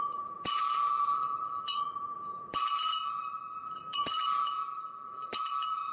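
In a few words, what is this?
steel target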